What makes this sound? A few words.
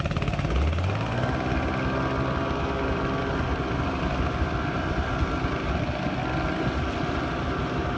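snowmobile engine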